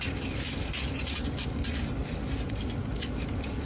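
Steel tape measure being pulled out and handled: a run of light metallic clicks and rattles, densest in the first second and a half and sparser after.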